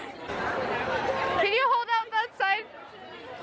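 Crowd chatter and hubbub in a large, busy hall. A nearby person laughs in a few quick, choppy bursts about one and a half seconds in.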